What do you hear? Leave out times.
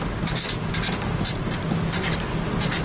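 Marker pen writing on paper: a quick run of short strokes, one per letter stroke, over a faint steady low hum.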